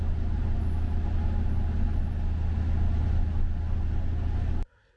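Temsa intercity bus cruising on a highway, heard from the front of the cabin: a loud, steady low engine hum with road noise. It cuts off suddenly near the end.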